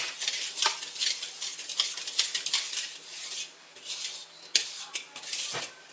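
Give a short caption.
Dough whisk stirring thick quick-bread batter in a mixing bowl: irregular scraping and clicking of the whisk against the bowl as the flour is worked into the wet ingredients.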